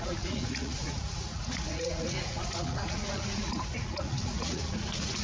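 Voices of people talking in the background over a steady low rumble, with scattered small clicks.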